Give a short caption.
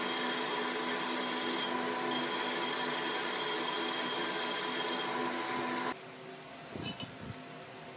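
Drill press motor running steadily while its twist bit bores through the steel hook jaw of a pipe wrench.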